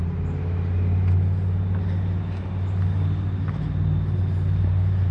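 A motor vehicle's engine running close by: a loud, steady low hum that swells up at the start and holds.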